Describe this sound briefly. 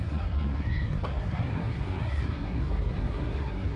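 Steady low rumble in a lift lobby while a called lift is awaited, with a few light clicks.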